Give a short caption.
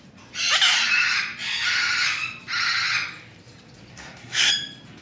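Parrots screeching in a cage.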